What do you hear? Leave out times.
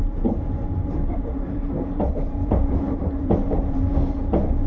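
Passenger train carriage in motion, heard from inside: a steady rumble with a constant hum and irregular clicks and knocks from the wheels on the rails.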